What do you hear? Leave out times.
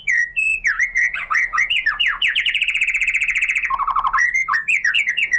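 White-rumped shama (murai batu) singing loudly through a long, varied string of phrases: a fast dry rattle of ticks, a held pure whistle, rising slurred notes, a high steady note and a buzzy trill, one phrase after another with short gaps.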